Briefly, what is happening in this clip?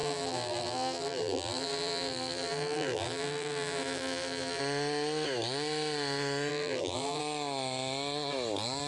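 Two-stroke chainsaw ripping lengthwise along an old tree trunk.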